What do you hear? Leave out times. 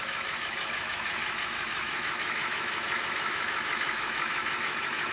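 A 1991 Navistar bus's diesel engine idling steadily soon after a cold start. It has an exhaust leak at the front of the manifold.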